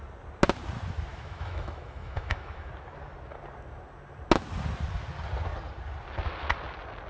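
Starmine of aerial firework shells bursting with sharp booms over a continuous low rumble; the two loudest bangs come about half a second in and near four and a half seconds in, with weaker ones between. A brief crackling comes around six and a half seconds in.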